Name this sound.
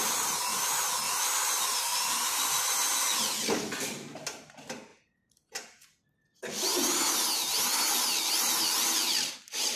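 power drill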